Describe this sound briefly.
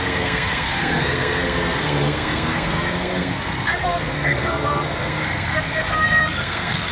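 Wind rumbling on a microphone mounted on a Slingshot reverse-bungee ride capsule as it swings.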